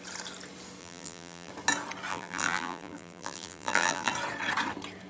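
Steel ladle stirring and scraping against the inside of a steel pot of simmering tomato-tamarind stew (tomato pulusu), in several short strokes during the second half.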